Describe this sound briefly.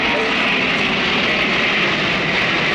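Large multi-engine aircraft flying past low, its engines making a loud, steady noise.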